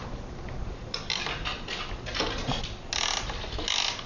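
Hand ratchet wrench clicking in several short runs as it loosens the acorn nuts on a motorcycle's turn-signal bracket.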